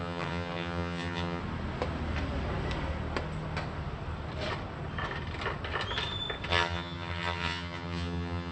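Steady low background rumble with scattered sharp clicks of xiangqi pieces being set down on a wooden board, and a brief high tone about five and a half seconds in.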